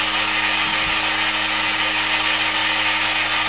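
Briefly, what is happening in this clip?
P-SB7 spirit box radio sweeping through stations, giving a steady hiss of radio static, with a steady low hum underneath.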